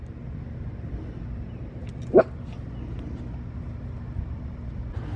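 A small puppy gives a single short, rising yip about halfway through, over a steady low background rumble that grows louder near the end.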